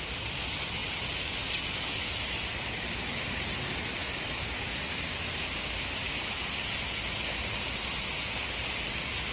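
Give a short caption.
Steady, even outdoor hiss with no clear single source, strongest in the upper-middle range.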